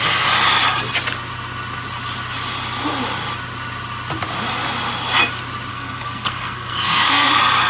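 A metal bench scraper rubbed across the back of a small stretched canvas, pressing it onto paint-covered bubble wrap: faint swishing strokes, the longest about half a second in and near the end.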